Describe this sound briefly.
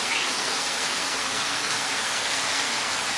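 Steady, even outdoor hiss of a stormy day's ambience.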